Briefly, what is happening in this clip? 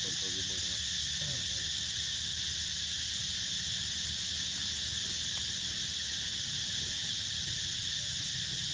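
A steady, unbroken chorus of insects, a high-pitched shrill that holds at one level throughout. Faint voices can be heard in the background now and then.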